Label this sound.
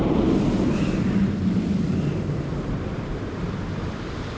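ocean waves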